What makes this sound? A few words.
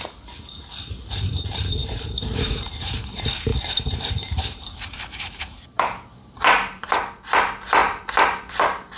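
snack bag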